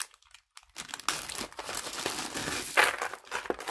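Plastic bag crinkling as it is handled, starting about a second in, with a louder crackle about three seconds in.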